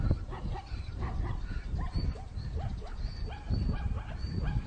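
A zebra held in a leopard's jaws giving a quick run of short, rising yelping calls, over a low rumble.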